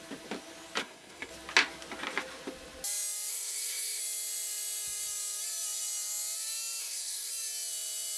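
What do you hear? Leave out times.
Electric circular saw running and cutting wooden boards, its motor whine sagging and recovering as the blade bites into the wood. The sound stops suddenly and starts again several times.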